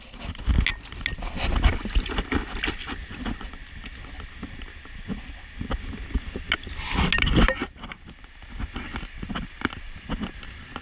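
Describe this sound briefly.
Shallow river water splashing and running around an angler's hands and a landing net. Irregular sharp knocks and rubbing come from handling close against the camera.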